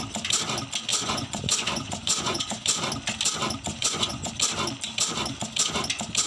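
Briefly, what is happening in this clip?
Old single-cylinder horizontal "black" diesel engine with a large flywheel, running steadily with a rapid, even beat.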